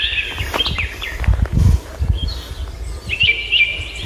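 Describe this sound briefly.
Small songbirds singing in repeated high, trilling phrases that slide downward in pitch, with pauses between bursts.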